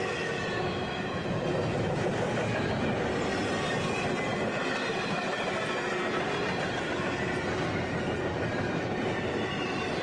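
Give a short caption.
Double-stack intermodal container cars rolling past close by: a steady, loud noise of steel wheels on rail, with high wavering squealing tones from the wheels running over it.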